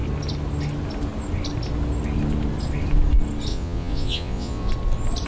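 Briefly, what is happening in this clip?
Small songbirds chirping: many short, scattered high chirps and ticks, over a faint low hum.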